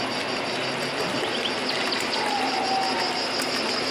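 Steady, rapid cricket-like chirping over an even background din, with scattered light clicks.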